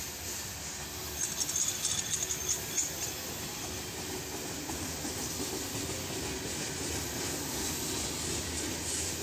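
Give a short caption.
Freight cars of a CSX freight train rolling past: a steady running noise of steel wheels on rail, with brief high wheel squeals now and then.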